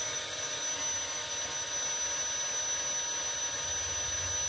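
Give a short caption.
A small electric motor runs steadily with a high whine, likely the drive that moves the paper under the fixed brush.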